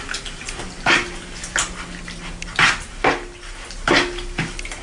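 A utensil stirring thick, wet tomato sauce in a plastic mixing bowl, with irregular knocks and scrapes against the bowl's side, about seven in all.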